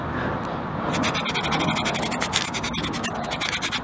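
Welding arc crackling in fast, irregular pops as the hole in a steel plough disc is welded up. The crackle starts about a second in.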